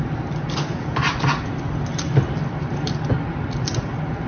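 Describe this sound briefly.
Boiled crayfish being peeled by hand: small cracks and wet squishes as shells and heads are pulled off, a few sharper clicks among them, over a steady low hum.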